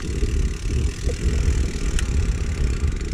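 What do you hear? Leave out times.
Mountain bike descending a rough dirt trail: tyres rumbling over dirt and roots and the bike rattling with many irregular knocks, with wind buffeting the microphone.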